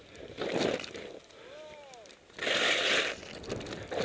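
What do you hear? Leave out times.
Snow hissing and scraping under a descent through powder and chopped-up snow, rising and falling in irregular surges with the turns.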